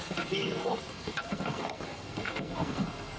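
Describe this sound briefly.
Biryani stock boiling hard in a large aluminium pot, a steady bubbling hiss, with a long metal paddle being stirred and clinking against the pot now and then.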